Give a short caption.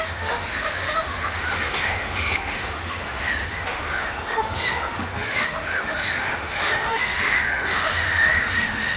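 Many birds calling at once: a dense, continuous chorus of short harsh calls overlapping throughout, over a low steady hum.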